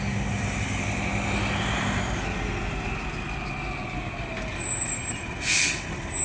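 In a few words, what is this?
fire truck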